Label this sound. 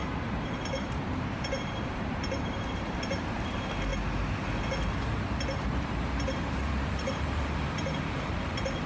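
crossing signal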